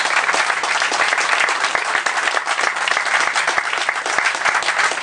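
Crowd applauding: dense, steady clapping from many hands.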